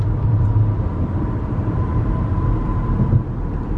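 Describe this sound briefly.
Road noise inside a moving car's cabin at highway speed: a steady low rumble of tyres and engine, with a thin steady high whine through most of it.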